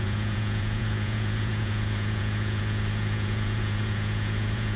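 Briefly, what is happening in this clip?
Light biplane's piston engine and propeller droning steadily in flight, with a rush of airflow over the wing.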